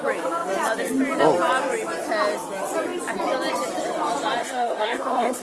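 Indistinct voices of several people talking quietly at once in a large room.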